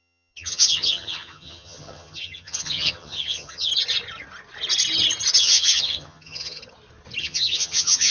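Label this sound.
budgerigar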